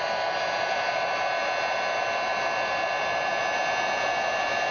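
Heat gun running steadily, blowing hot air to shrink heat-shrink tubing over a coax cable: a constant rush of air with a steady fan whine.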